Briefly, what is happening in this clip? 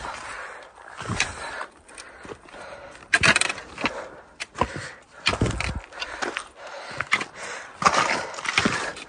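Footsteps of a hiker walking on a rocky mountain trail: boots scuffing and crunching on stones.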